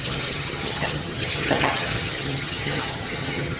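Water running steadily from a tap into a sink.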